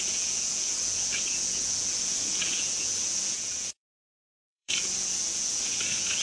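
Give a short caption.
Steady high-pitched chorus of insects such as crickets.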